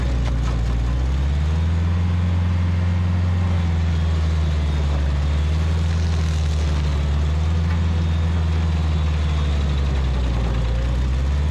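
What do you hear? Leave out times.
Rayco RG50 stump grinder's engine running hard.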